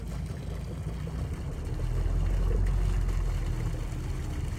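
Engine of a river ferry barge running with a steady low rumble that grows louder about two seconds in, over the wash of the water.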